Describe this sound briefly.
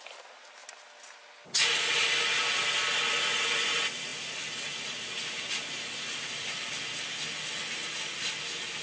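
Bead-blasting gun of a Cyclone E100 LTC bench-top blast cabinet spraying fine bead media onto aluminium.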